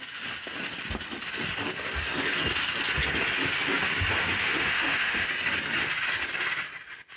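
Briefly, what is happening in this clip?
Small plastic toy train cars dragged on a string, their wheels rolling and scraping across the floor.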